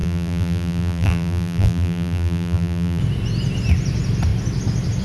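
Open-field ambience: a steady low hum with a few sharp taps scattered through it, and a short, high chirping trill near the middle.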